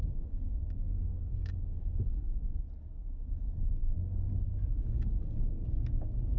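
Dacia Duster 4x4's 1.5 dCi diesel engine pulling up a steep, muddy forest climb, heard from inside the cabin: a steady low drone with scattered knocks and thuds over the rough ground. The drone dips briefly about three seconds in, then picks up again.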